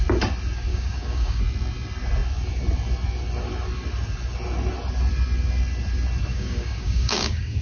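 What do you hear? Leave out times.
Small battery-powered handheld fan running with a steady low hum, with two sharp clicks.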